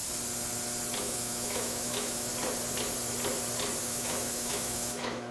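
Airless paint sprayer spraying: a loud steady hiss that starts suddenly and stops shortly before the end, with light ticks about four times a second through the middle.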